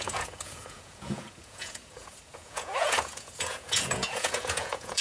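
Cables and plugs being handled and moved about under a desk, with scattered small clicks and rustles that come thicker in the second half.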